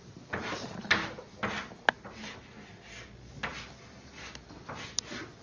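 Chalk on a blackboard: a string of short scraping strokes, with a couple of sharp taps, as grid lines and small circles are drawn.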